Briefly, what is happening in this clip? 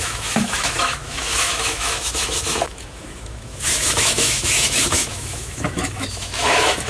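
Hands scrubbing a wet, scaly snakehead fish in a steel basin, a rasping rub.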